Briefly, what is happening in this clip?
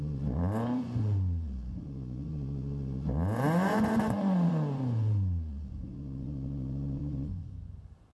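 2007 Toyota Camry SE exhaust through a newly fitted stainless DNA Motoring axle-back muffler.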